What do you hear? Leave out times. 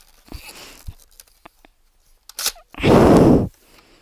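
Plastic Nerf blaster being handled and knocked while a jammed part is worked at: a few loud dull thumps and scuffs, with a couple of sharp clicks.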